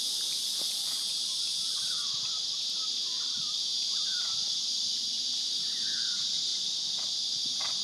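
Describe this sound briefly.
A steady, high-pitched insect chorus drones without a break, with a few faint chirps and soft scattered thuds over it.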